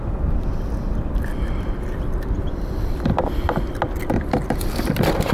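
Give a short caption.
Steady low rumble of wind and water at a kayak.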